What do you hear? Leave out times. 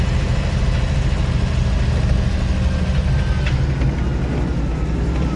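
Kato Mitsubishi mobile crane's diesel engine running as the crane drives along a street, heard from inside the cab as a steady low engine drone.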